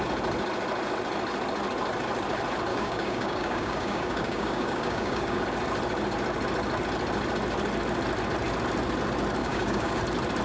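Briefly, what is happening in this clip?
A boat's engine running steadily at an unchanging pace, loud and close, as heard from on board the moving boat.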